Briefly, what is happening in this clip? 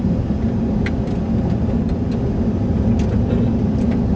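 Car driving at road speed, heard from inside the cabin: a steady low rumble of engine and tyres on the road, with a few faint ticks and rattles scattered through it.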